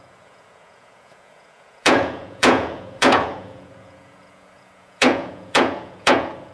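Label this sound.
impact wrench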